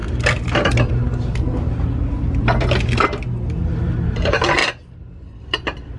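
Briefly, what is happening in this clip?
Ceramic plates clinking and clattering against each other as stacked plates are lifted and set back on a shelf.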